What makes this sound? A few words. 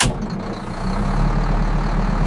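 engine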